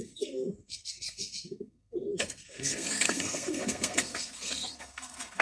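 Domestic pigeons cooing with low, wavering coos, broken by a brief drop-out about two seconds in. Scattered sharp clicks run through the second half.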